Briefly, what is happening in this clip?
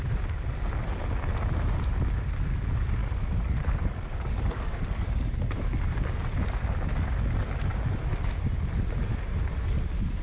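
Wind buffeting the microphone of a mountain bike descending a rough enduro trail, with steady tyre and trail rumble and scattered clicks and rattles from the bike over the ground.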